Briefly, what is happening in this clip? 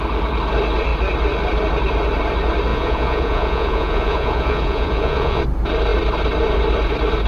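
Indistinct talk, like a car radio, playing inside a stationary car's cabin and cutting in and out abruptly, over a steady low rumble.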